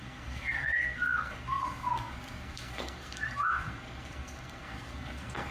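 Someone whistling a short run of falling notes, then one more brief note; a sharp click near the end.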